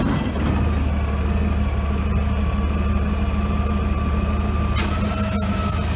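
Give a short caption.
Diesel front-loader garbage truck with a Curotto-Can automated arm running at the curb, its hydraulic pump making a steady whine as the arm grips, lifts and tips a cart. Repeated metal clanks and bangs come from the cart being dumped into the can, with air-brake hiss.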